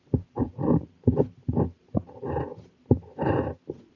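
Parker 45 fountain pen nib scratching across notebook paper in a quick run of short strokes as Korean characters are written.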